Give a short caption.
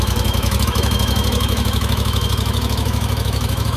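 Small Bandit stump grinder's engine running steadily just after starting, while the machine is driven down off the trailer.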